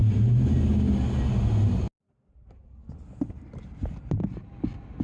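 Steady low hum of a car engine running, which cuts off abruptly about two seconds in. After that it is quiet, with a few light knocks from someone settling into a car's driver seat.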